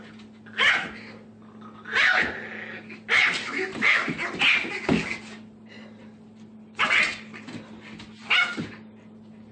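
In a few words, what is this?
puppy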